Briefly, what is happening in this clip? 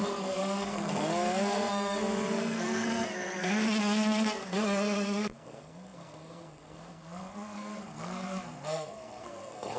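Youth motocross bike engines racing, their pitch repeatedly rising and falling as the riders accelerate, shift and back off.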